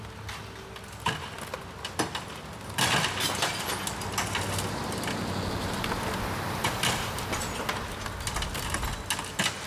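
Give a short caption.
Hydraulic excavator's toothed bucket breaking up a brick wall: sharp cracks and clattering of brick and masonry coming apart and falling, over the steady rumble of the machine and passing street traffic.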